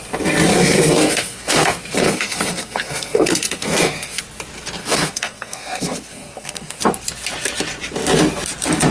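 Thin metallic foil tape crinkling and tearing as it is peeled off the back of an LCD panel, with scrapes and clicks of a screwdriver prying at the panel's metal edge. The sound is an uneven run of sharp crackles and clicks.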